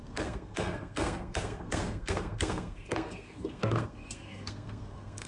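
A small hammer striking the shell of a cooked lobster claw to crack it open: a run of about ten sharp knocks, two or three a second, that stops about three and a half seconds in.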